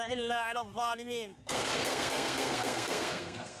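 A man's voice declaiming in long, drawn-out phrases, then a sudden burst of rapid automatic gunfire from about halfway in, lasting about two seconds and cut off abruptly.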